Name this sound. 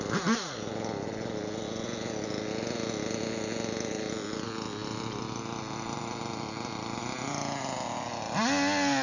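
chainsaw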